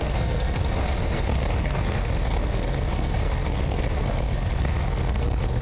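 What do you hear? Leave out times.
Single-engined four-seater light aircraft's piston engine and propeller running, heard from inside the cabin during the landing rollout and taxi.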